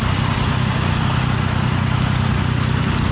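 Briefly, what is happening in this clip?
Steady low rumble of city street traffic, with car engines running.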